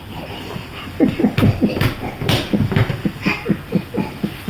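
A baby's quick breathy grunts: a rapid run of short falling sounds from about a second in until near the end, with a few sharp clicks mixed in.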